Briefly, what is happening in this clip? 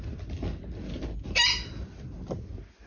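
Handling of a large stuffed plush dinosaur.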